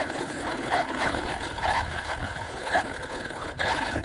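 Indistinct voices of people close by, with a low rumbling noise underneath.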